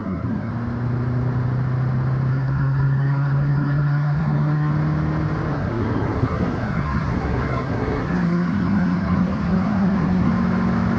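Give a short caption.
Honda R18 1.8-litre four-cylinder engine of a 2007 Civic sedan pulling hard under full acceleration, its note rising as the revs climb and stepping to a higher tone as the secondary intake runners open, heard from inside the cabin.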